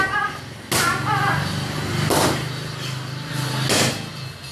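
Strikes landing on a padded taekwondo kick shield: four sharp smacks, about one to one and a half seconds apart. A voice is heard briefly in the first second or so.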